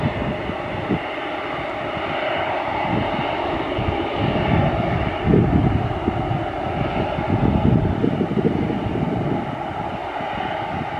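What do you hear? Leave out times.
Jet engines of an easyJet Airbus A320-family airliner taxiing: a steady engine whine and hum, with gusts of wind buffeting the microphone.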